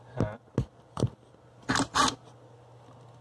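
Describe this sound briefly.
Screws being backed out of a blower motor's plastic housing and circuit board with a cordless drill-driver.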